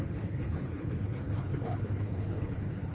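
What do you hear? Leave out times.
Cooking in an enamel pot: a wooden spoon stirring thick stew.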